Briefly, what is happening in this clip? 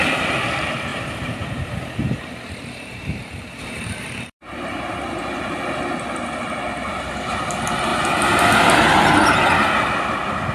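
Trucks and a small pickup truck passing close by on a highway, one after another, each engine and its tyres swelling and fading with the engine pitch dropping as it goes by.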